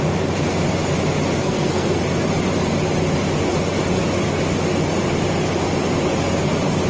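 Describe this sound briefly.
Steady machinery drone with a constant low hum, unchanging in level and pitch throughout.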